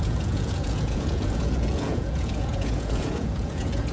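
Custom Suzuki Hayabusa motorcycle engine idling, a steady low rumble as the bike is edged along at walking pace.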